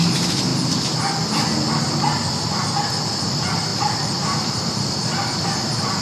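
A faint, steady, high-pitched trilling chorus of night insects.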